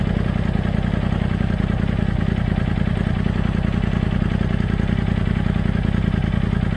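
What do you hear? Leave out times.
Side-by-side UTV engine idling steadily, a low, even running sound that holds at one pitch without revving.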